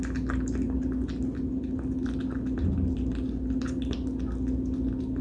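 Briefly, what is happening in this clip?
Long-haired Chihuahua puppy eating dry kibble hurriedly from a stainless steel bowl: a quick, irregular run of faint small crunches and clicks. A steady low hum runs underneath.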